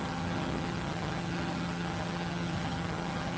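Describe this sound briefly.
Steady hum with several fixed tones over hiss and a slowly wavering low rumble, unchanging throughout, like a running motor or an electrical hum on an old soundtrack.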